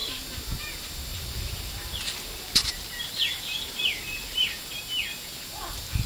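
Small birds chirping outdoors: a run of short, quick, downward-sliding chirps in the middle, over a steady background hiss. A sharp click about two and a half seconds in, and a low rumble near the end.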